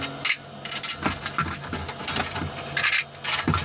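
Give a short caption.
A hand-held power tool running in long bursts while the steel handrail is bolted in place, with sharp metal knocks and clicks in between.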